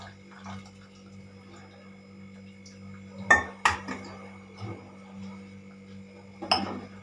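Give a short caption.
Stainless steel pots and utensils clanking and knocking as they are handled and set down.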